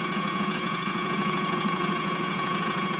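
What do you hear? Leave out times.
Metal Master MML 2870 MV bench lathe running steadily, turning a stainless steel tube against the cutter. It gives an even hum of several steady tones that do not change.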